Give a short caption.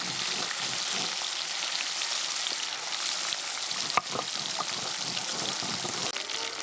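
Pieces of puta fish frying in hot oil in an iron wok.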